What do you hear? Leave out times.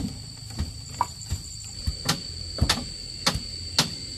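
Insects chirring steadily at a high pitch.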